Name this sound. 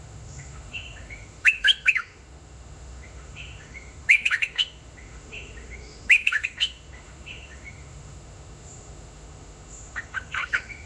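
bulbul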